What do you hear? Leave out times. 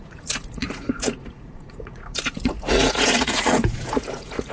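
Close-miked eating: wet chewing and lip smacks in quick, irregular clicks.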